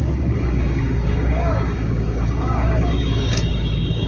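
Outdoor ambience: a steady low rumble with faint, distant voices in the middle. Near the end come a few high, steady tones and a brief click.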